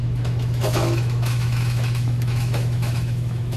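Steady low hum with faint rustling and light handling noises.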